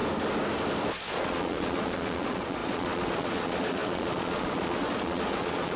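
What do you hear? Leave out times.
Nitromethane-fuelled Harley-based V-twin engine of a Super Twin Top Fuel drag bike running steadily and very loud through its open exhaust pipes.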